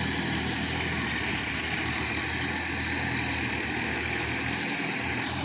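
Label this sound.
tractor engine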